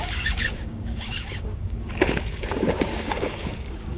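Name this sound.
fishing reel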